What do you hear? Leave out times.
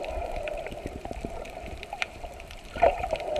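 Water heard through an underwater camera housing: muffled sloshing and gurgling.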